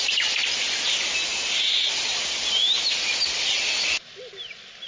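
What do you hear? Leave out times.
A run of short outdoor animal clips with sudden cuts between them.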